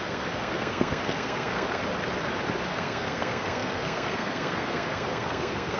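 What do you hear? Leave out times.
Small forest stream rushing over rocks.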